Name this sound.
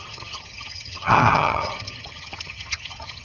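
human voice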